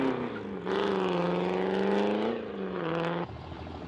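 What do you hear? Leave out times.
Diesel pickup truck engines running hard on a drag strip, the pitch holding high and steady after a sudden loud start.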